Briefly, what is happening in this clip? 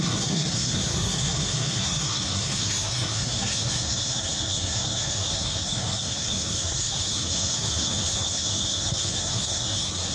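Steady chorus of insects trilling in a continuous high drone, with a low steady rumble underneath.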